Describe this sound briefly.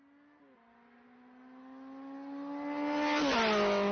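A motor drone with a steady pitch that grows louder.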